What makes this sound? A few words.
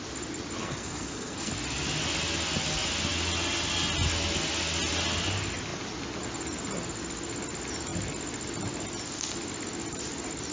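dog digging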